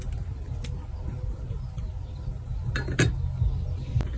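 Steel cleaver chopping into a green coconut on a plastic cutting board: a few sharp knocks, the loudest cluster about three seconds in, over a steady low rumble.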